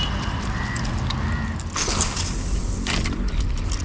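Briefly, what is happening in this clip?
Water sloshing and lapping around a small wooden boat under a steady low rumble, with a few short splashy bursts.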